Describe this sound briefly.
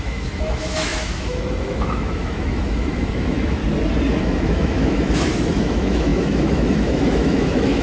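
New York subway trains at an elevated station.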